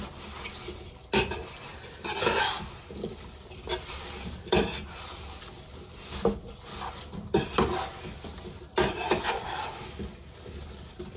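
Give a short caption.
A spoon stirring sliced apples coated in butter and brown sugar in a pot, with irregular knocks and scrapes of the spoon against the pot's sides.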